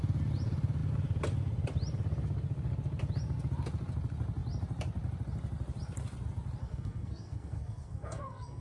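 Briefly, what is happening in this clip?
An engine running steadily and slowly growing quieter.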